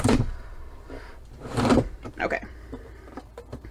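We R Memory Keepers Cinch binding machine's handle pulled down to punch a row of holes through a chipboard book cover, with a noisy clunk at the start and a second about two seconds in as the handle is worked.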